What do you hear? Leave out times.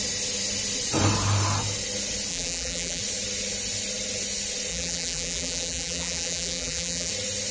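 Front-loading washing machine in its wash cycle: the drum turning and soapy water sloshing through the laundry over a steady motor hum.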